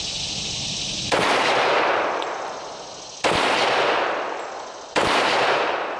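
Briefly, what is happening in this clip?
Ruger SR1911 pistol in .45 ACP firing a ten-round magazine.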